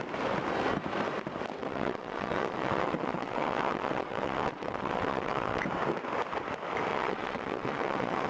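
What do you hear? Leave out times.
Fireworks and firecrackers going off all across a city, heard from afar: a dense, unbroken crackle of many overlapping bangs.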